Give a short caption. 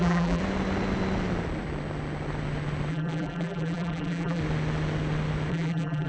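Radio-controlled model Cessna's motor and propeller droning under a heavy rush of wind, heard from a camera mounted on the plane itself.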